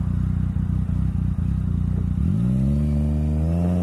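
Yamaha FZ-09's three-cylinder engine idling, then revving as the bike pulls away about two and a half seconds in, its pitch rising and then holding.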